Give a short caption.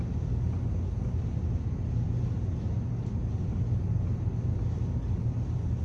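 Cargo ship under way at sea: a steady low rumble with the rush of wind and of sea water breaking along the hull.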